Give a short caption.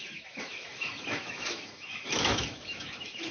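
Chickens clucking softly amid rustling in the cages.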